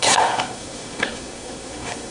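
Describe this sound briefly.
A chef's knife cutting through a whole onion and striking the cutting board: irregular sharp chops, some in quick pairs or clusters, with pauses between them, over a faint steady hum.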